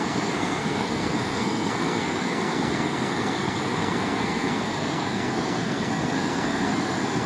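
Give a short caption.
Muddy floodwater rushing steadily over and through the broken concrete low-water bridge of a swollen creek, a continuous roar of water with no pauses.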